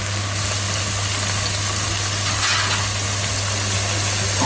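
Onion, ginger-garlic and green-chilli masala frying in oil in a steel pot, a steady sizzle over a low hum, with one sharp clink about two and a half seconds in.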